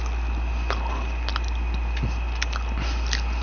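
Close-miked chewing of food: scattered soft, wet mouth clicks and smacks, over a steady low electrical hum.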